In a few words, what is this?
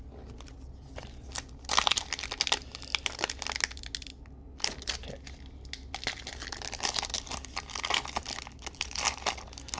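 foil wrapper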